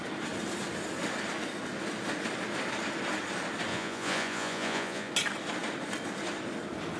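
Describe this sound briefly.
Kitchen cookware clatter: metal utensils clinking and knocking against pots and pans over a steady rushing noise.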